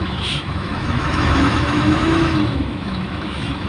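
Güleryüz Cobra GD-272 city bus running, its engine noise swelling from about a second in and easing off near three seconds. A short hiss is heard just after the start.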